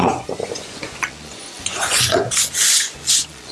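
Whisky tasting at the table: a glass knocks on the wooden tabletop at the start, then a taster draws air through the mouth over the whisky in several short breathy bursts, ending in an appreciative 'mm'.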